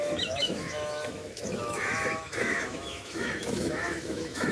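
Birds calling and chirping, with two louder harsh calls a little over one and a half seconds in.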